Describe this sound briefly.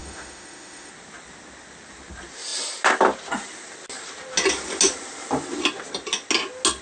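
Metal clinks and taps from a bearing puller's collet and spindle being worked into a motorcycle rear hub bearing.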